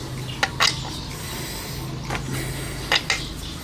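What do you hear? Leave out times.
Sharp metallic clinks of hand tools and engine parts, about ten in all, some in quick pairs, as the intake manifold is fitted to a Yamaha DT125 two-stroke engine.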